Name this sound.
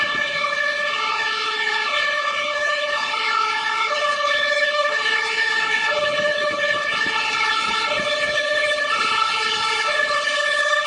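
siren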